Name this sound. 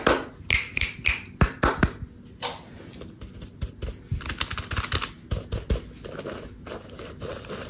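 foil wrapper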